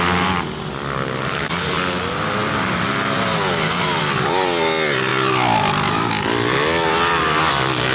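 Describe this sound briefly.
Racing minibike engines revving hard, their pitch rising and falling again and again as the bikes accelerate, change gear and slow for corners, with more than one engine heard at times.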